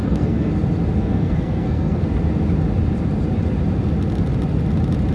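Steady airliner cabin noise heard from a window seat beside the engine on final approach: the low rumble of the jet engines and airflow, holding an even level. A short steady tone sounds at the very start.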